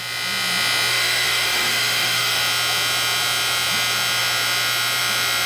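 Electric heat gun switched on, its motor and fan spinning up over about a second and then running with a steady hum. It is heating a solder-seal heat-shrink connector over a twisted wire splice to melt the solder.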